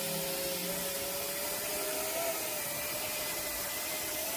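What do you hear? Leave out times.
Electric angle grinder grinding the corners of a steel-plate bucket.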